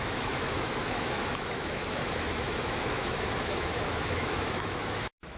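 Creek rapids rushing, a steady dense wash of whitewater. Near the end it cuts off abruptly for a split second and comes back quieter, as gentler flowing water.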